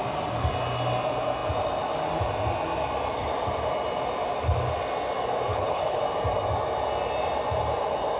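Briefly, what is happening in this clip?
LGB G-scale model train rolling along its track, a steady rumble of wheels on rail with occasional low knocks.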